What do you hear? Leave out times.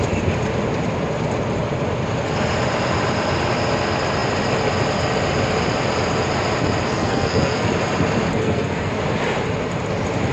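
Steady engine and road noise of a truck driving, heard from inside its cab.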